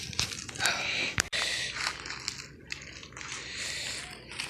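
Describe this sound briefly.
Dry leaves crackling and rustling underfoot, in irregular short crunches with a few sharp clicks.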